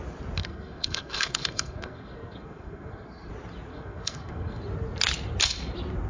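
Metallic clicks of a Tokarev 30 bore pistol being loaded: a quick cluster of clicks as the magazine is pushed home into the grip, then one click and two sharp clacks a little over four and a half seconds in as the slide is pulled back and released to chamber a round.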